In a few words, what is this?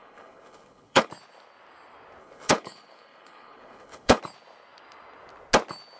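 pistol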